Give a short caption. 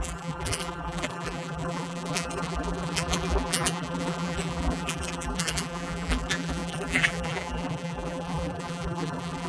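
Angle-cutting trunking shears snipping and closing on white PVC cable trunking.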